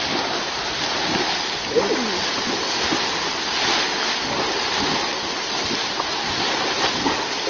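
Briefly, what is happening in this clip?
Minute Man Geyser erupting: a steady rush of water and steam jetting from its sinter cone, with the splashing of falling water running through it.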